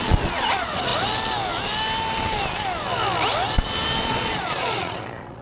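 Top-handle chainsaw cutting into a dead cherry trunk, its pitch rising and falling as it bites into the wood. It starts abruptly and fades out near the end.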